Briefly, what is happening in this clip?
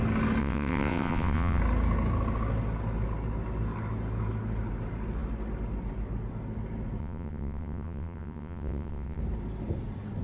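A car's engine and road noise heard from inside the cabin while driving slowly. The sound is a steady low rumble.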